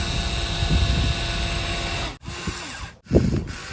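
Electric motors of a Huina RC toy excavator whining steadily with crackling and clatter underneath, breaking off about two seconds in; after that only crackling and clatter.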